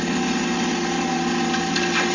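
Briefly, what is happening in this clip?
Diesel pickup truck pulling a weight sled at full throttle, the engine held at high revs under a steady high turbo whistle.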